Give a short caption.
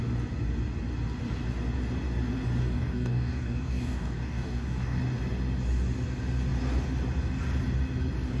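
Freight train hauled by two diesel locomotives approaching and passing.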